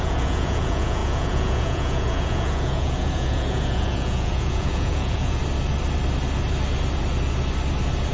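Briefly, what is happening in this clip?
Helicopter in flight heard from inside the cabin: a loud, steady drone of the rotor and turbine engine, with a strong low hum under a broad rushing hiss.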